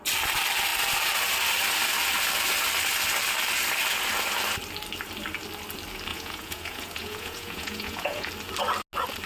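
Oil frying in a kadai: a loud, even sizzle that starts suddenly just after the start, dropping after about five seconds to a quieter crackling fry of sliced onions, with scattered sharp clicks near the end.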